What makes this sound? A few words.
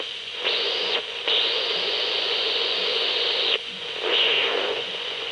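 radio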